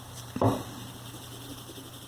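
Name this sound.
mains hum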